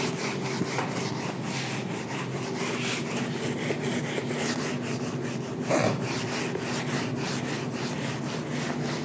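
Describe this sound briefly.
Whiteboard duster wiping across a whiteboard in repeated rubbing strokes.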